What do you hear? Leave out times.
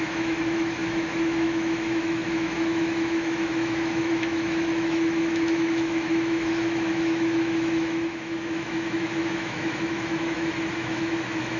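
Steady airliner cabin noise while taxiing: engines at idle and the cabin air system, an even rush with a constant mid-pitched hum.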